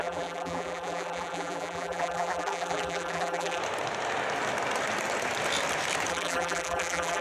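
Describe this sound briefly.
O-scale model trains rolling over the layout's track: a steady rumble and clatter of wheels under the chatter of a crowd in the hall.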